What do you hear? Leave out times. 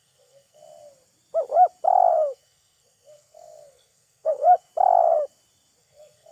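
Spotted doves calling back and forth.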